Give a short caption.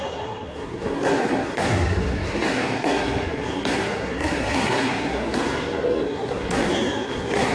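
A squash rally.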